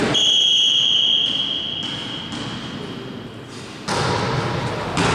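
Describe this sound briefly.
Volleyball referee's whistle.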